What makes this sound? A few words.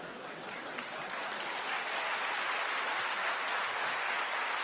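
applause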